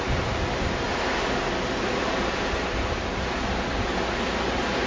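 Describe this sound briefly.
Steady rushing noise of wind and sea as a cruise ship moves through the water, with an uneven low rumble of wind on the microphone.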